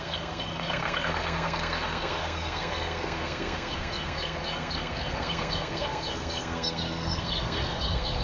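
Outdoor ambience: a bird singing a long run of short, high chirps, several a second, over a low, steady drone.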